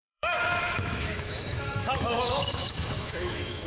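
Basketball bouncing on a hardwood gym floor, a few sharp bounces about a second apart, with players' voices in between; the sound cuts out briefly at the very start.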